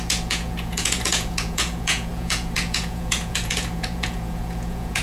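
Typing on a computer keyboard: irregular key clicks, roughly a few a second, over a steady low hum.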